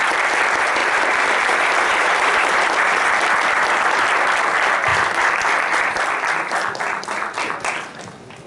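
Audience applauding, full and steady for about seven seconds, then thinning to scattered claps and dying away.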